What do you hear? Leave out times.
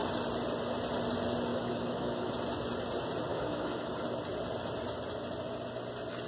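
Consul Maré CWL10 top-loading washing machine on its spin cycle: the motor hums steadily as the basket spins at speed.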